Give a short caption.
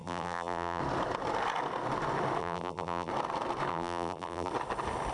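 Skateboard wheels rolling over rough concrete.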